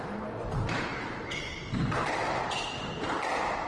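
Squash rally: the ball struck by rackets and hitting the court walls, about four sharp hits roughly a second apart, with short high squeaks between them.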